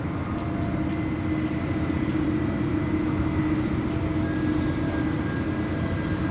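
Steady drone of diesel machinery as a sand carrier's grab crane hoists a loaded clamshell bucket out of the hold, growing a little louder about half a second in, with a faint steady whine above the hum.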